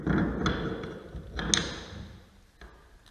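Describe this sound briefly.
Spacer blocks being fitted by hand into a davit mount on a wooden swim platform: irregular thuds, knocks and scraping as they are pushed into place.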